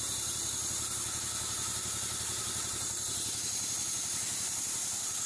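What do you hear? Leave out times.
Sawmill band saw running steadily while ripping white teak (gmelina) timber: a loud, constant high whine over hiss from the blade and machine.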